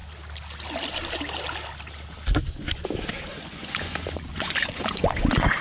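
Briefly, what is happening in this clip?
Water sloshing and splashing around a landing net in shallow lake water as a large trout is released, with scattered sharp splashes.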